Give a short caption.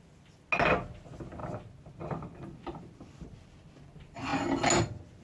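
Metal handling noises as an old blacksmith's hammer head is set into a steel bench vise and clamped.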